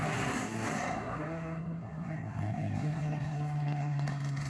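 Cadillac CTS-V's supercharged 6.2-litre V8 accelerating hard from a roll. It revs up, shifts up about two seconds in, then keeps pulling away.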